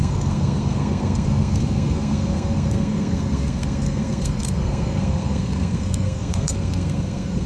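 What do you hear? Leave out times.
A steady low mechanical hum, as of an engine or motor running.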